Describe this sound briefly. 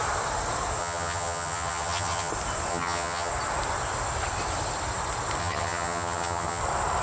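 Steady outdoor insect chorus, a constant high buzz, with a few faint clicks from hands working a hose fitting.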